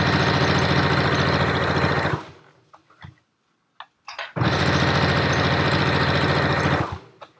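Brother domestic sewing machine stitching fabric in two steady runs of about three seconds each, with a short pause between them holding a few faint clicks and rustles as the fabric is handled.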